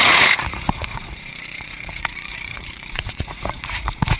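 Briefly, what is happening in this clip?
Body-worn camera knocking and rubbing as its wearer moves.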